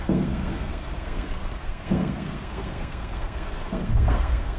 Sang Jung-do disused ferry wharf - Sang Jung-do disused ferry wharf （상中島 부두）
these small islands in Chuncheon lake arenow connected by a new bridge system...the former ferry services have been made redundant...one passenger ferry remains tethered to this wharf...recorded first from ferry side then from the boat side...some turbulence in the recording, nonetheless the low frequency knocking of the boat and pier are of interest...
Gangwon-do, South Korea, 17 March